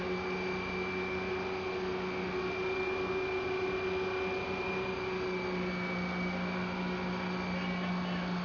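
A submarine's diesel engines running steadily in the engine room: a loud, even drone with a steady high whine over it.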